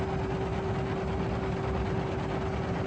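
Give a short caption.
Car wash friction brushes with black foam-cloth wraps spinning and slapping against a car body, over a steady motor hum.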